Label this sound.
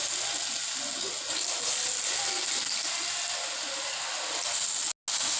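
frying oil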